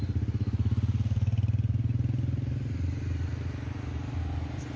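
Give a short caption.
Street traffic.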